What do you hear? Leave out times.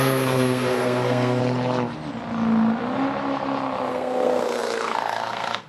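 Turbo-diesel pickup trucks accelerating hard in a drag race, engine pitch climbing and dropping back at each gear shift.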